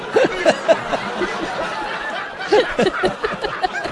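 People laughing in short bursts of chuckling, loudest about half a second in and again near three seconds in.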